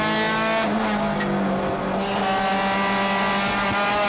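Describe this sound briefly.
Honda Challenge race car's four-cylinder engine heard from inside the cabin at full racing effort, its note climbing steadily and dropping back sharply at each gear change or lift, several times over.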